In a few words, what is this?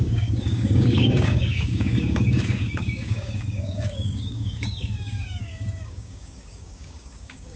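crow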